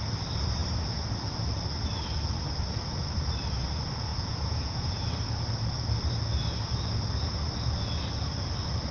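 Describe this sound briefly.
Crickets singing in a steady, continuous high trill.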